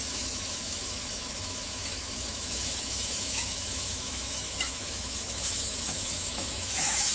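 Boiled potato cubes frying in oil and spice masala in a pan, a steady sizzling hiss that grows louder about six and a half seconds in.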